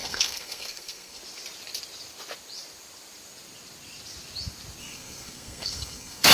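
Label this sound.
gunshot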